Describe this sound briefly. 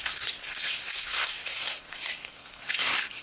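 Apple-tree leaves and branches rustling in irregular bursts, with sharp snaps, as apples are pulled off by hand.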